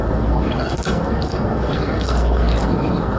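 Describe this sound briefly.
A person chewing sushi close to the microphone, with scattered small wet clicks and smacks throughout.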